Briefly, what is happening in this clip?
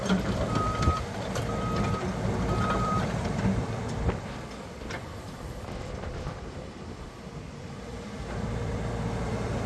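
JCB JS131LC tracked excavator's diesel engine running while the upper body slews round.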